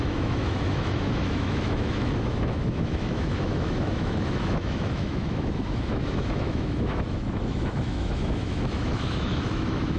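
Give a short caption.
Motorcycle engine running steadily while riding, with wind rushing over the microphone. The engine note drifts slightly in pitch.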